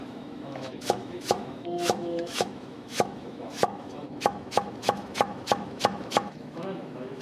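Chinese cleaver chopping vegetables on a cutting board: sharp knocks of the blade striking the board, uneven at first, then a steady run of about three strokes a second that stops about six and a half seconds in.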